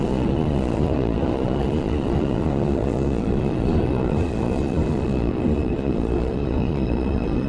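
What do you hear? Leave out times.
New York City subway train pulling into an underground station: a steady heavy rumble with wheels clacking over the rail joints.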